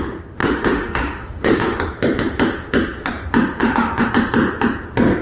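Chalk writing on a chalkboard: an uneven, quick run of sharp taps and short scrapes as each stroke of the characters is put down.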